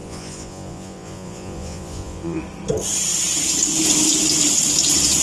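Kitchen tap turned on about two and a half seconds in, after a quiet start and a light knock. The water then runs steadily into a metal pot of cut squash pieces held in a stainless-steel sink, rinsing them.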